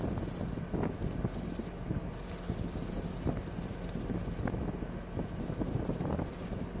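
Steel-wool scrubber rubbing wet over the copper heating element of an electric water heater: an irregular, gritty scratching with small clicks, scouring off mineral salt and rust deposits.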